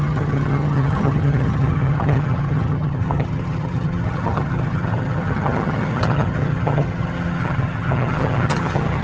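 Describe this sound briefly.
Supercar engine running steadily at moderate revs while the car drives.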